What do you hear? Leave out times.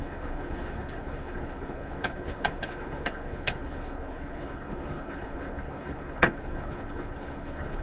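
Fishing boat's engine running steadily.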